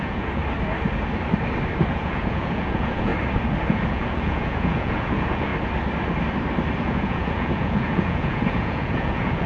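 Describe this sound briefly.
Passenger train running along the track, heard from an open coach door: a steady rumble of wheels on rail mixed with rushing air, with frequent light, irregular clicks.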